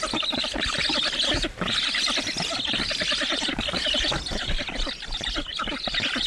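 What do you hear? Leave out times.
Black stork chicks begging for food, a continuous chorus of rapid, high-pitched calls as the adult feeds them on the nest.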